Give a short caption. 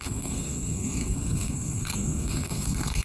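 Fingers digging and scraping in dry, crumbly soil and leaf litter around a caladium plant, with scattered crackles and small tearing snaps as roots and dry stems give way.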